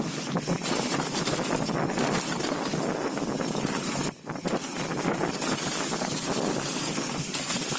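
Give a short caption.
Mountain bike descending a rough trail: wind rushing over the microphone, tyres on dirt and rock, and frequent clatter and knocks from the bike.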